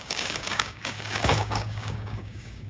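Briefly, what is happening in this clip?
Tissue paper rustling and crinkling as it is folded back by hand inside a cardboard gift box, with a few sharper crackles.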